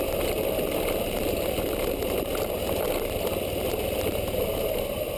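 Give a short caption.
Suzuki V-Strom 650's V-twin engine running steadily while riding a dirt trail, with no big rise or fall in revs.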